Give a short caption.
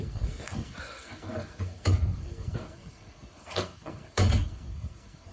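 A few sharp knocks and bumps, about five, at irregular intervals, with low thuds under them.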